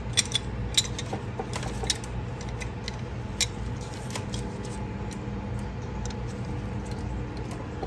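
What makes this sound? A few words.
hose clamp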